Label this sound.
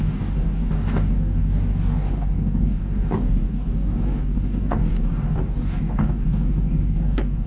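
boat engine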